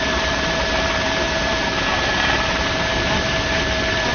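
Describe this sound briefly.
Steady helicopter cabin noise, an even rushing hum with two constant high whining tones held throughout.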